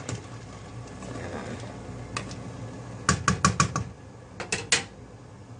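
A utensil knocking sharply against a steel stockpot of boiling seafood, in two quick runs of clicks, about five and then three, over a steady low hum.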